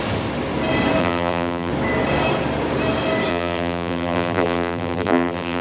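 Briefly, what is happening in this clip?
Oyster-processing plant machinery running: a loud, steady mechanical din with frequent clanks and knocks and brief high squeals.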